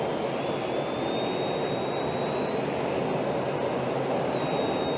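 Steady road and engine noise inside a moving car, picked up by a dashcam. A thin high whine runs over it, rising slightly about a second in and dropping a little near the end.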